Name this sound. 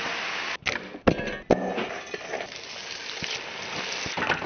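frying oil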